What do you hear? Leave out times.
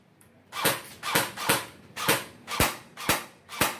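Double Eagle UMP45 airsoft electric gun (AEG) firing.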